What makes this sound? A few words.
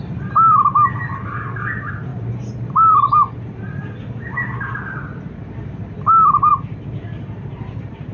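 dove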